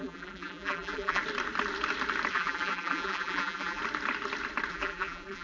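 Audience applauding in a lecture hall. The clapping swells about half a second in, holds and tapers off near the end.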